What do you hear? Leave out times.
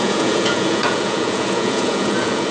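Steak sizzling on a hot griddle over a steady hum of kitchen ventilation.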